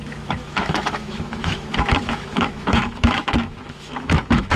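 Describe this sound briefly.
A plastic bucket held upside down over a wooden hive box is knocked and tapped to shake a swarm of honeybees out onto the frames.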